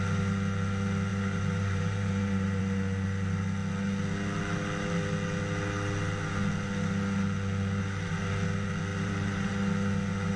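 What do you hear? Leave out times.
Engine and propeller of a microlight flying boat, a trike wing over an inflatable boat hull, running steadily in cruise flight. It is a constant, loud drone that holds the same pitch throughout.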